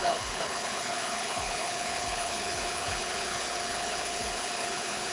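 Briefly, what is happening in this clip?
RevAir reverse hair dryer running steadily, its suction drawing a section of wet hair into the tube to dry it. A constant whoosh of air with a steady mid-pitched whine.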